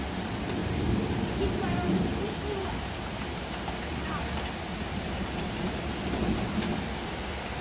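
Steady rain falling, with a low continuous rumble underneath.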